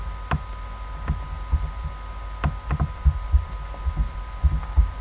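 Irregular computer mouse clicks and dull low thumps on the desk, about ten over five seconds, while a note is dragged around the screen, over a steady thin whine.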